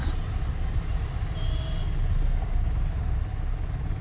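Steady low rumble of background noise, with a brief high beep a little under two seconds in.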